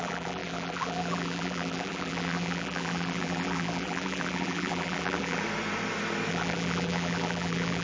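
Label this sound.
kitten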